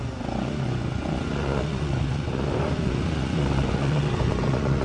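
Classic racing motorcycle engine running with the throttle blipped several times, the revs jumping up and falling back each time before settling into steadier running near the end.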